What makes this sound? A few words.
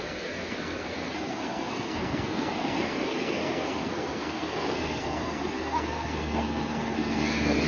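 sea waves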